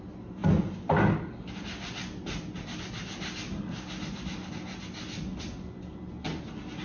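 Hand sanding block rubbing over cut 2x4 lumber in rapid back-and-forth strokes, smoothing the wood before it is painted. Two loud short knocks come about half a second in.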